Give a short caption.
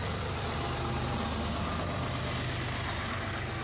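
CN freight train rolling past: diesel locomotive engines drone steadily.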